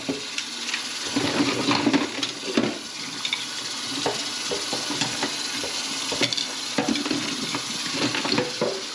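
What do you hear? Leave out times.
Water running steadily in a kitchen sink.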